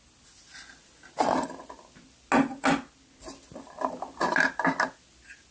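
A black 3D-printed plastic ammo box being opened and handled: a scraping rub, then two sharp plastic clicks about half a second apart as the lid comes free, followed by a run of lighter clicks and knocks from the box and the brass rifle cartridges inside it.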